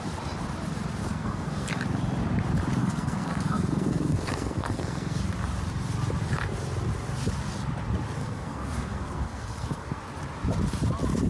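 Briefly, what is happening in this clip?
Microfiber cloth wiping over a car's window glass and paintwork.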